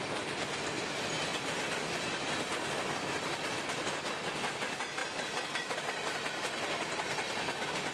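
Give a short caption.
Empty coal hopper cars of a long freight train rolling past close by: a loud, steady noise of steel wheels running on the rails.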